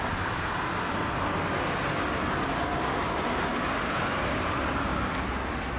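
Road traffic noise from the street: a vehicle's sound swells to a peak about midway, then fades.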